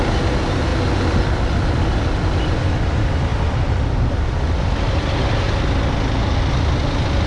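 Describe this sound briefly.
Steady ride noise from a moving road vehicle: engine hum and tyre noise on asphalt under a heavy wind rumble on the microphone.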